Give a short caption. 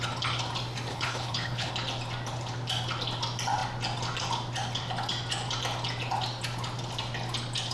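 A dog lapping water from its bowl: a long run of quick, irregular wet laps and drips, over a steady low hum.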